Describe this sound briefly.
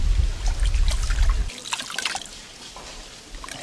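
Water trickling, dripping and sloshing in a plastic basin as potatoes are washed by hand, with small splashes and clicks throughout.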